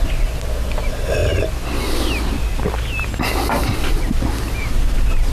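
A man drinking beer from a glass, with soft gulping and breathing, and a couple of light knocks about three and three and a half seconds in. Faint bird chirps, short calls that slide downward, sound in the background.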